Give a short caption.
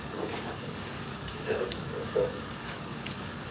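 Wooden spoon stirring a simmering goat stew with coconut milk in a frying pan: a faint steady bubbling throughout.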